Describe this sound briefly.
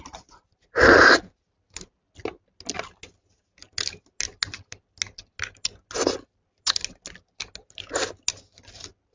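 Close-miked eating sounds: wet chewing and sucking of braised beef bone marrow, with plastic-gloved hands handling the sauced bones. The clicks and smacks come irregularly.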